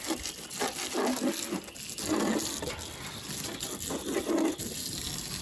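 Garden hose jet spraying water onto an RC monster truck and a metal shed wall: a steady hiss and splash, with a few short, louder sounds over it about a second and a half, two and four and a half seconds in.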